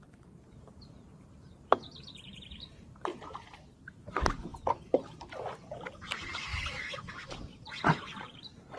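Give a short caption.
Birds chirping in short, repeated calls.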